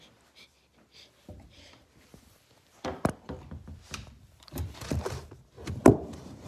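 Handling noise from a phone being carried and moved about: rustling with several sharp knocks and thumps, most of them in the second half, the loudest about three quarters of the way through.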